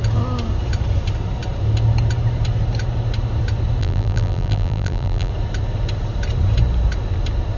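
Car engine idling with a steady low rumble, and a light, regular ticking about three times a second.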